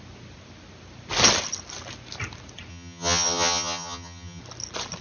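A cat scrambling in a fabric pop-up cat tent and pawing out of it: rustling, crinkling bursts, a loud one a little under one and a half seconds in, a longer one about three seconds in, then a few smaller ones near the end.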